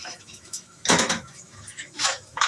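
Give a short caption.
Irregular clicks, taps and knocks of food being prepared at a steel kitchen sink: a plastic serving tray being moved, sauce bottles squeezed onto burger buns and a utensil tapping as it spreads.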